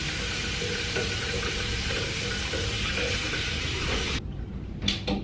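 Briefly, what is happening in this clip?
Bathroom sink tap running, water splashing into the basin as hands are washed.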